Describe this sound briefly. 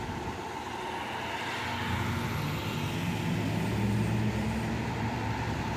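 Full-size school buses driving past one after another, their engines rumbling louder and fading as each bus pulls by and turns.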